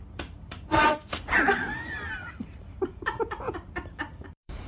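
A sharp knock about a second in, then a brief wavering voice-like sound and a person laughing in short, quick bursts.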